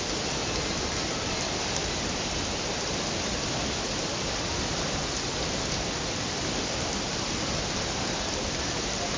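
Tegenungan Waterfall: a steady, even rush of falling water that does not change.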